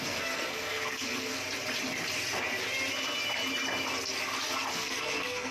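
Tap water running into a washbasin while a child washes his hands under the stream.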